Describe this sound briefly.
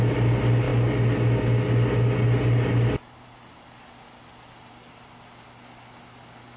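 A vehicle engine running steadily with a regular low throb.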